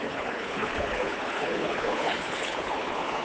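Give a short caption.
Shallow river rushing steadily over a rocky bed.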